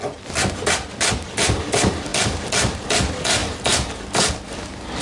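Kitchen knife chopping a white onion on a wooden cutting board, a steady run of cuts at about three a second.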